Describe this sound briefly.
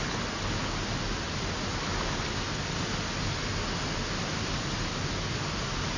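A small waterfall pouring into a rocky plunge pool, making a steady, even rush of water that does not change.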